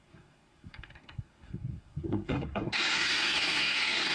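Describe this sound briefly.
Knocks of a wooden board being set against the fence of a Biltema sliding mitre saw.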